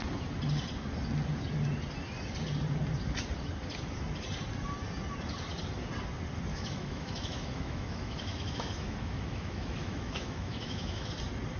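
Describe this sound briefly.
Steady outdoor background noise: a low rumble with a continuous high-pitched shrill tone running through it, like insects, and a few faint ticks.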